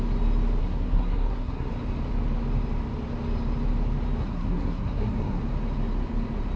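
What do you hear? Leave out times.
Scania P360 truck's diesel engine running steadily under way, a constant low drone.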